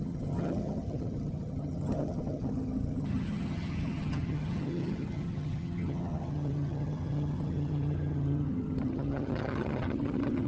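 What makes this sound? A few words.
motorcycle engine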